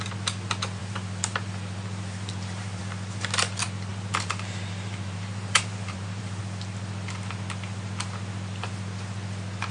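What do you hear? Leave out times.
Scattered small clicks and ticks of a screwdriver turning screws back into a Dell Inspiron laptop at its CPU heatsink, over a steady low hum.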